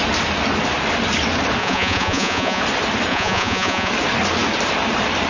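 Steady light rain falling, with many separate drops tapping irregularly throughout.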